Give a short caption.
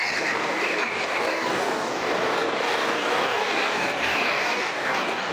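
Racing kart engine running hard and heard from on board, its pitch rising and falling again and again as the revs climb on the straights and drop for the corners, over a constant rush of noise.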